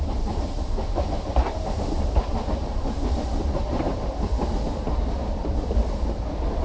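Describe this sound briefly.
Nilgiri Mountain Railway coach running along the metre-gauge track: a steady loud rumble with irregular clicks and clacks of the wheels over the rails.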